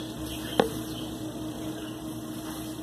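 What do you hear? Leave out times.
A steady background hum.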